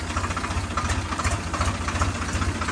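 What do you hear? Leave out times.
Farm tractor's diesel engine running steadily at low speed as the tractor drives along, heard from the driver's seat: a fast, even low chugging with clatter on top.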